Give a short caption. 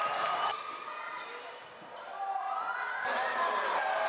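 Live basketball game sound in a gym: the ball bouncing on the hardwood court, sneakers squeaking in high chirps and glides, and voices from the crowd and bench.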